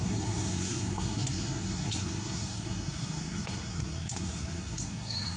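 Steady low motor rumble, like a vehicle engine running, with a few sharp clicks from about two seconds in and a brief thin whistle near the end.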